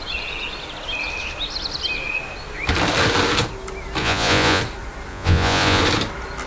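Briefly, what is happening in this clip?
Birds chirping.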